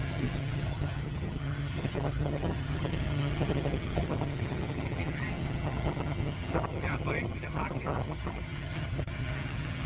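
Three-wheeled tricycle taxi's small engine running steadily under way, with road and wind noise from the open cab. Voices are heard briefly, a couple of times.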